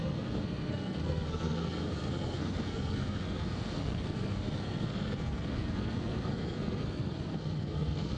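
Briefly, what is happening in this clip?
Peugeot 206 driving along a road, heard from a camera taped to its front bumper: a steady rush of tyre and wind noise over the engine. The engine note rises and falls a few times as the speed changes.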